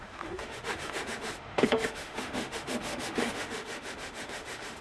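Cloth scrubbing a trailer galley's stainless-steel stove top, a rapid scratchy back-and-forth rubbing, with a louder knock about two seconds in and another a little past three seconds.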